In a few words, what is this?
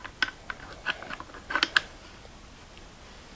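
small parts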